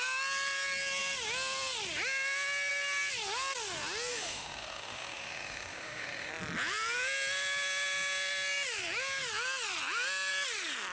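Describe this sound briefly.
Gas small-engine mowing equipment running hard in overgrown grass. Its pitch dips and recovers again and again as the engine is loaded by the thick growth.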